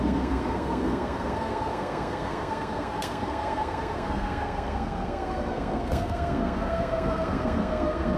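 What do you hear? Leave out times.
Berlin U-Bahn G1/1E train running in the tunnel with a steady rumble of wheels on rails. Its motor whine falls slowly in pitch as the train slows.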